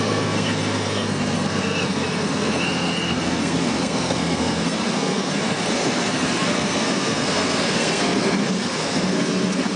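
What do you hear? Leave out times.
Single-engine propeller light aircraft's piston engine running steadily, heard from inside the cabin on final approach.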